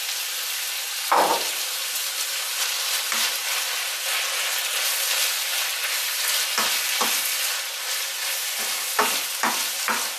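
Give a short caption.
Minced beef, peppers and tomatoes sizzling in a hot frying pan as beaten eggs go in.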